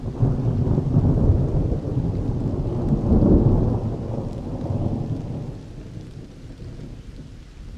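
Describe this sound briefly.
Field recording of a swamp thunderstorm: steady rain with no hard drumming of drops.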